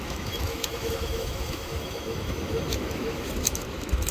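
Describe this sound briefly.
Wind buffeting the microphone in gusts over the steady wash of small waves breaking on a sandy beach.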